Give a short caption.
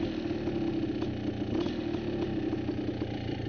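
Dirt bike engine heard close up from the rider's seat, running continuously along a rough trail and shifting in pitch with the throttle, with scattered clatters and knocks from the bike and rocks.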